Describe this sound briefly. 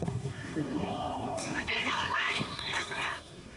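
Penalty kicks.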